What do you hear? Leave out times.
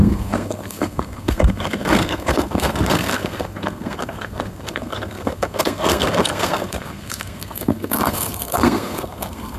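Dry, salty pretzel sticks being crunched and chewed in irregular bouts, with short pauses between mouthfuls.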